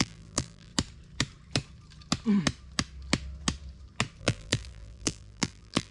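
Bolo machete (gulok) chopping into bamboo in a steady rhythm of about three sharp strikes a second.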